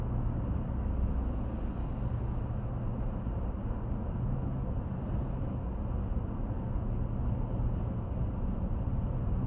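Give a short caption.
Steady road noise inside a car cruising at highway speed: tyre and wind noise over a low, even engine drone.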